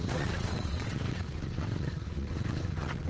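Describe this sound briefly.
Speedway motorcycle engines running in a steady low drone.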